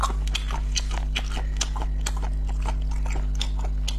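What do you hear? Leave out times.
Close-miked wet chewing of spicy grilled squid tentacles: many quick, irregular mouth clicks and smacks, over a steady low hum.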